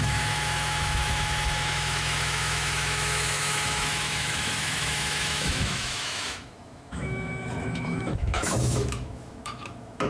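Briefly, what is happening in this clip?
Tormach PCNC 1100 CNC mill's spindle humming steadily.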